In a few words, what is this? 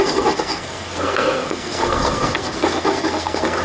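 pen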